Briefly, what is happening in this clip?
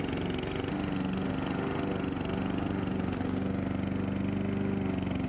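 Gasoline engine of an EvaTech hybrid remote-controlled lawn mower, just started and running steadily at idle.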